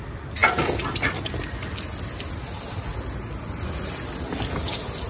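Water sprinkling from a metal watering can's rose onto a tray of soil-filled seed cells: a faint, steady shower of water that starts just after the beginning.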